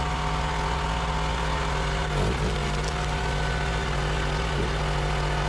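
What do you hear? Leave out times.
Gas engine of a Country Line 32-ton log splitter running steadily, driving its hydraulic pump, its note changing slightly a few times.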